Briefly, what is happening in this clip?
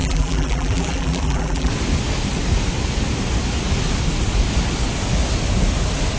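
Floodwater of a swollen mountain stream rushing in flash flood: a steady, dense rushing noise.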